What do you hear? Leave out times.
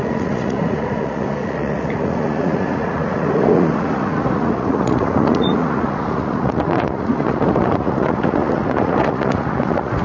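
Steady outdoor road-traffic and construction-site noise.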